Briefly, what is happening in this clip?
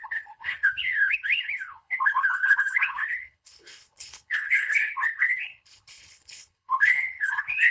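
A caged white-rumped shama singing: varied whistled phrases in quick runs, broken by short pauses, with a few sharp, shrill notes among them. The bird is in moult, still pushing out new tail feathers, yet keeps singing.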